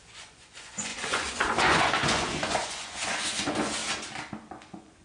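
Waterproof folding map being unfolded by hand, its sheet rustling and crinkling. It starts about half a second in, is loudest around one and a half seconds in, and dies away near the end.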